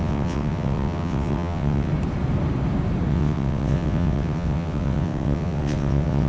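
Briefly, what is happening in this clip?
Steady running noise of a Frecciarossa 1000 high-speed train heard inside the carriage.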